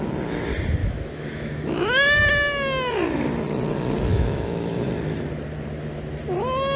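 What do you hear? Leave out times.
A domestic cat meowing again and again.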